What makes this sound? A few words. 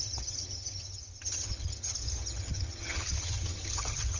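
footsteps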